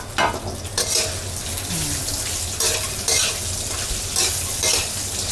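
Metal spatula scraping and clanking against a metal wok as pieces of crispy pork belly are tossed in a little hot oil, with about seven irregular strokes over a steady low sizzle.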